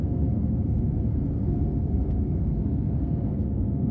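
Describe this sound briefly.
Steady, deep cabin drone of an Airbus A320 in flight, heard from inside the cabin: jet engine noise and rushing airflow, even throughout, with a faint steady hum over it.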